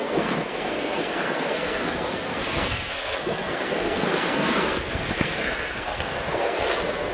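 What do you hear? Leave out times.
Steady rush of river water flowing through a riffle, with wind buffeting the microphone in uneven low gusts.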